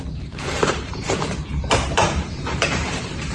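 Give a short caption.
Parcel packaging being handled: a plastic mailer bag rustling as a bubble-wrapped cardboard box is pulled out and turned over, giving scattered soft crinkles and light knocks.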